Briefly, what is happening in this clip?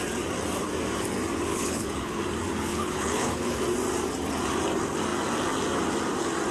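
A pack of BriSCA F1 stock cars racing, their V8 engines running loud and continuous, the overlapping engine notes wavering up and down as the cars go round.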